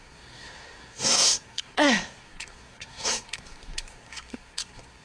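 A woman breathes out sharply through her nose into a tissue, sniffling from very spicy chicken wings. There are three noisy bursts: the loudest about a second in, one just after with a short falling voiced sound, and another about three seconds in. Small mouth clicks follow.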